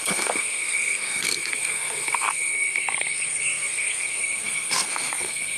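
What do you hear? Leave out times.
Outdoor chorus of insects and frogs.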